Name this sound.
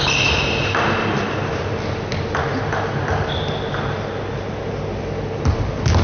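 table tennis ball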